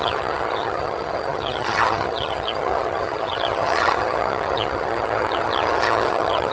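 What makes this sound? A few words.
scythe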